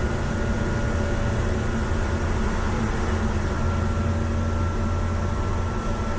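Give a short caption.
Inside a moving double-decker bus.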